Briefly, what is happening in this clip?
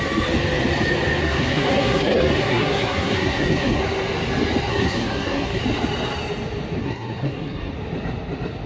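E231-1000 series electric commuter train pulling away, its VVVF inverter-driven traction motors whining in several stacked tones that rise in pitch as it gathers speed.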